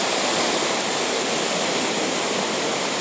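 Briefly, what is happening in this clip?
Sea surf washing onto a sandy beach.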